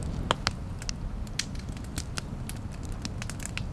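Campfire crackling: scattered, irregular sharp pops and snaps over a faint low rumble.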